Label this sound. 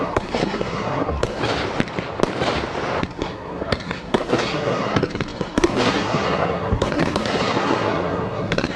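fireworks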